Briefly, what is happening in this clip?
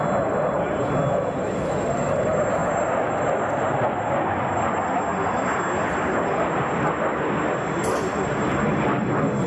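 Loud, continuous jet noise from a JF-17 Thunder fighter's Klimov RD-93 afterburning turbofan as it flies display maneuvers overhead. The level stays steady apart from small dips.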